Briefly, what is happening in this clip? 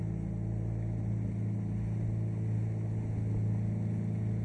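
Motorboat engine running steadily under way, a constant low drone.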